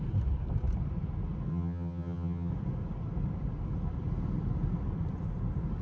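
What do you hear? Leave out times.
Steady low rumble of a car driving, heard from inside the cabin: engine and tyres on a wet road, with a few faint clicks.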